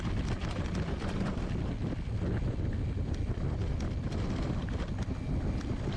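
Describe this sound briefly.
Mountain bike's knobby tyre rolling over dirt and loose gravel, with the bike rattling over the bumps and wind on the microphone: a steady heavy rumble full of small clicks and knocks.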